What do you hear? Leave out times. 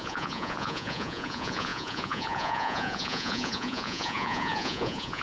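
Two eggs frying in a non-stick pan: a faint, steady crackle of sizzling.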